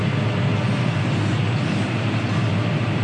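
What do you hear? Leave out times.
Steady, even machinery drone of a John Deere 6R tractor running alongside a Claas Lexion 8900 combine harvester, while the combine unloads barley into the tractor's grain cart.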